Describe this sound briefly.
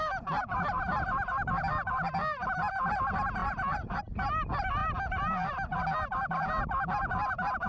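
A flock of cackling geese calling together: many overlapping honks and yelps in a dense, continuous chorus.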